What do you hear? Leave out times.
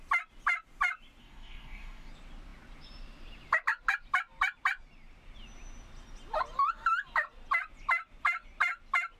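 Turkey yelps.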